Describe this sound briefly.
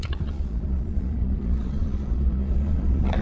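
Light clicks and rattles from handling a Milwaukee cordless grease gun and its hose.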